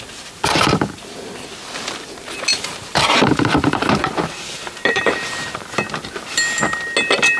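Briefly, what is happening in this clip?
Handling noise from a steel ball-joint separator fork, its cardboard box and a metal vernier caliper.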